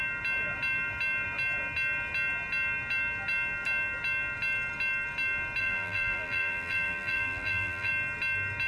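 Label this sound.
crossing bell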